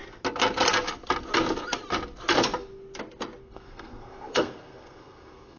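A VHS cassette is pushed into a VCR: a quick run of clicks and clunks as the loading mechanism takes the tape, then a short motor hum, and a single sharp clunk about four and a half seconds in as the machine goes into play. A faint hiss follows and stops just before the end.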